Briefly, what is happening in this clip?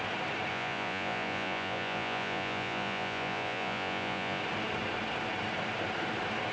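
Metal lathe running with a steady, even mechanical noise while the compound slide is hand-fed to take a very fine taper cut.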